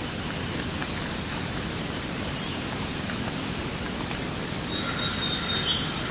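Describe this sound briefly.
Steady, high-pitched insect chorus: one unbroken shrill tone.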